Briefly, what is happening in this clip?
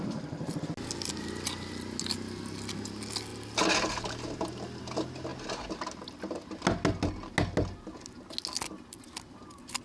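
Hard-boiled duck eggshells being cracked and peeled by hand over a bowl of water: scattered sharp clicks and crackles.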